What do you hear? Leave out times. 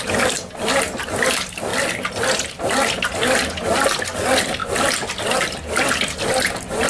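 Brastemp Ative! BWP11 top-load washing machine agitating its load in the rinse water: rhythmic sloshing and churning of water and wet clothes in the tub, swelling and easing in a steady cycle.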